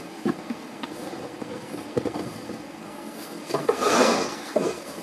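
A few faint clicks and taps of a unibody MacBook's aluminium bottom cover as a hand presses it down into the case, with a brief rubbing rustle about four seconds in.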